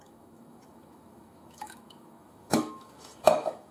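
Orange juice poured from a measuring jug into a glass bowl of red wine, a faint liquid trickle into liquid. Near the end, two sharp knocks.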